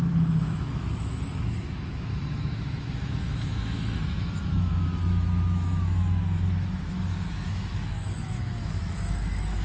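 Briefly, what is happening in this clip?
A low, uneven rumble.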